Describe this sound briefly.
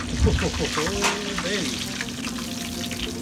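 Battered tilapia deep-frying in a stainless saucepan of canola oil, a steady dense crackling sizzle as a wire skimmer moves the fish in the oil. The oil is at about 425°F, which the cook thinks may be a little too hot because the fish cooks very fast.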